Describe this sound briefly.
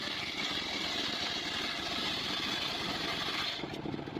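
Homemade engine-driven bench circular saw ripping a teak beam lengthwise: the engine runs steadily under the hiss and whine of the blade cutting through the wood.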